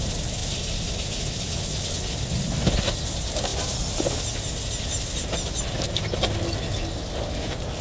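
Abrasive Scotch-Brite pad rubbed by hand over a fiberglass boat hull, a steady scrubbing noise as it sands off oxidized gelcoat.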